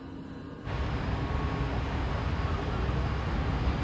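London Underground Piccadilly line train heard from inside the carriage: a steady low rumble and hiss that starts abruptly about a second in, after faint platform ambience.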